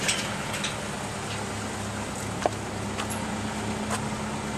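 Tow truck's engine idling steadily in the background, with a few light clicks, the sharpest about two and a half seconds in.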